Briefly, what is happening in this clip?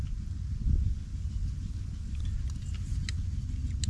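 Two people eating grilled fish with chopsticks: scattered faint clicks and chewing over a steady low rumble.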